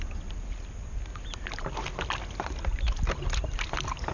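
Paydirt and water sloshing in a plastic gold pan as it is dipped and worked in a tub of water to pan the material down, with irregular small splashes and ticks.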